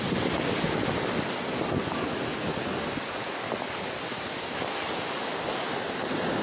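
Sea surf washing onto a sandy beach in a steady rush, with wind buffeting the microphone in short, uneven thumps.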